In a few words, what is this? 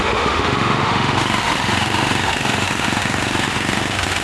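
lawn mower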